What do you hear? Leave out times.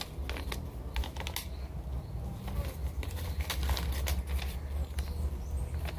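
A paper slip rustling and crinkling as it is handled, giving irregular soft clicks over a steady low rumble.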